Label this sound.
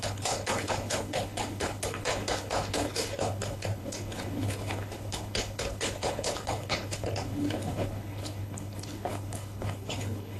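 mixing bowl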